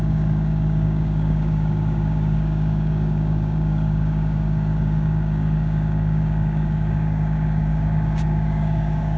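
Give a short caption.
An engine idling steadily, a constant low hum with a few faint clicks over it.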